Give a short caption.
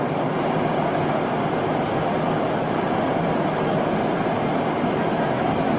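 Steady outdoor city background noise with a low traffic rumble.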